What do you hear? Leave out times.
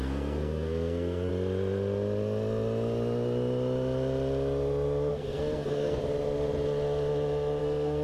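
Kawasaki sportbike's inline-four engine pulling away from a stop.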